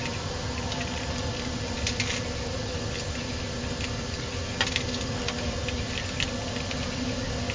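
A few faint, brief clicks and scrapes of a small screwdriver working the screw of a plastic toy robot's battery cover, over a steady low hum.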